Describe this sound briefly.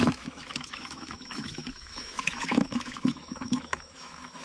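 Water sloshing and splashing irregularly in a plastic pot as it is swished and rinsed out by hand with pond water.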